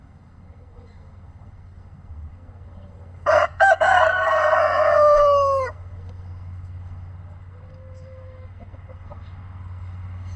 Osek u Teplic, Česká republika - nadražní zuková krajina
domy u dolního nádraží s drůbeží